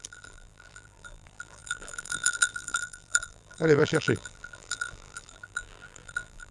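Bell on a springer spaniel's collar jingling steadily as the dog runs and quarters the field, with a short vocal call about three and a half seconds in.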